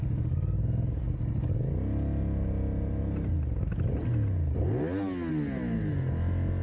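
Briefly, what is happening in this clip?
Motorcycle engine running under way.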